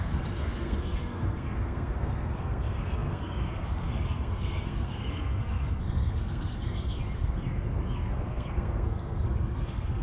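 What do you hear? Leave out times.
Many small songbirds chirping and calling over a steady low rumble of outdoor background noise.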